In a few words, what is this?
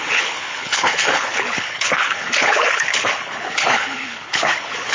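fish trap splash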